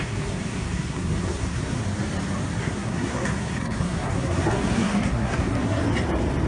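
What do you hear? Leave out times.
Mine train ride cars rolling along their track.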